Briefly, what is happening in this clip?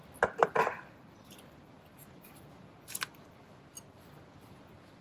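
Chunks of jicama being dropped into water in a pressure cooker's inner pot: a couple of faint low plops.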